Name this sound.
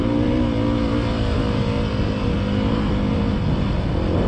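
dirt bike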